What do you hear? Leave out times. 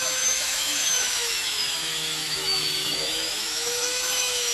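Handheld electric drill switched on, running at full speed with a steady whine that sags a little under load.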